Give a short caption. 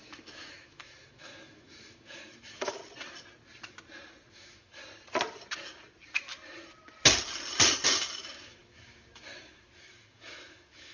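Metal clanks and knocks of gym weights: a few single knocks.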